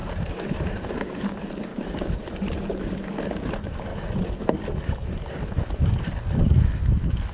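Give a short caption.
Wind buffeting the microphone while riding a mountain bike over a rough trail, a steady rumble scattered with small clicks and rattles.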